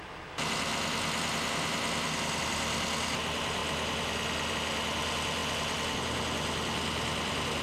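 Heavy truck engine idling steadily, the kind of diesel running on the fire engines parked at the scene. It starts suddenly under half a second in and then holds an even hum.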